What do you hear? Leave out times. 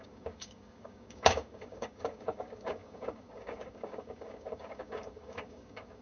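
Clicks and clacks of hand-handling a stack of laser-cut acrylic extruder plates while a bolt is unscrewed, pliers gripping its nut.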